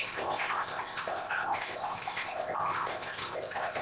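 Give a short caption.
Thin stream from a bathtub faucet running and splashing steadily onto the bottom of an empty tub.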